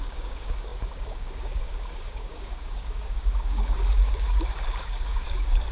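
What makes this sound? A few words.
river water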